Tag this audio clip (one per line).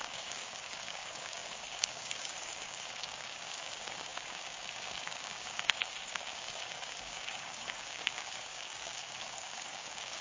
fizzy-drink
carbonation
cola
drink